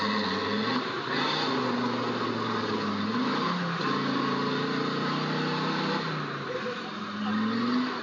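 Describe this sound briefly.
Off-road 4x4 engine revving up and down over and over.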